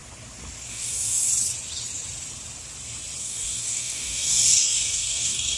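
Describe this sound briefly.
Evening insect chorus.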